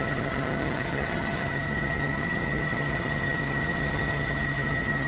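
Helicopter engine and rotor heard from inside the cabin in flight: a steady low rumble under a high, even whine.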